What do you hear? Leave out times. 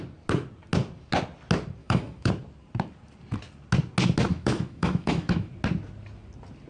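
Hands patting and pressing a flour-dusted sheet of tamal masa flat on a work table.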